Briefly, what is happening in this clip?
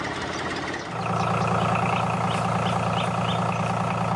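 Tractor engine running at a steady idle, with birds chirping.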